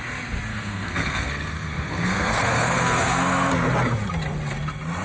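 Short-wheelbase Mitsubishi Pajero driving hard past at close range on a dirt and grass track. The engine revs up to its loudest about two and a half seconds in, with a rush of tyres on dirt, then the revs drop and climb again near the end.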